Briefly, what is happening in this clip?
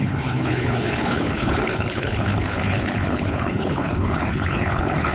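Supermarine Spitfire's V12 piston engine droning in flight.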